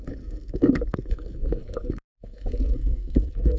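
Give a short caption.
Water sloshing and bubbling, muffled and low.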